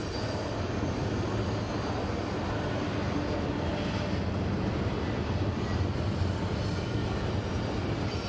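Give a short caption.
Double-stack container cars rolling past on a curve.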